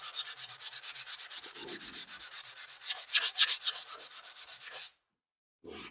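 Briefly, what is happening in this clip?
120-grit sandpaper on a soft interface pad rubbed by hand over a textured cabinet coating, rapid rhythmic scrubbing strokes that scuff the first coat before recoating.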